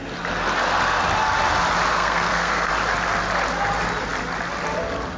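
Large audience applauding, with a few faint voices mixed in; the applause swells about half a second in and fades away near the end.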